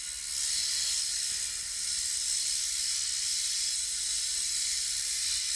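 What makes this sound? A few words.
air gun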